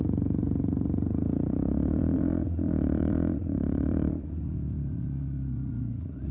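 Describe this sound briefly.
2017 KTM Duke 125's single-cylinder four-stroke engine, fitted with an Akrapovic exhaust and a GPR decat link pipe, riding hard. The revs rise and fall over and over.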